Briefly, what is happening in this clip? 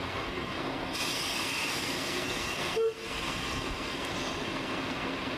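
British Rail Class 08 diesel shunter's English Electric six-cylinder engine running steadily as it hauls a rake of goods wagons at low speed, with scattered clanks from the wheels and wagons.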